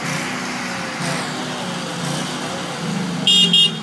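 Heavy construction equipment engine running steadily, with two short high-pitched horn toots in quick succession near the end.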